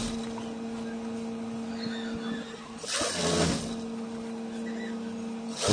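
Juki industrial sewing machine: the motor hums steadily, and twice, about three seconds in and again at the end, the pedal is pressed for a short, louder run of stitching along the blanket's hem.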